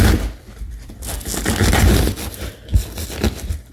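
Paper and nylon pouch fabric rustling and scraping as a hook-and-loop retention adapter is slid down behind a Kydex insert over guide slips of paper. It comes in a few short scrapes, the loudest about two seconds in, with small ticks near the end.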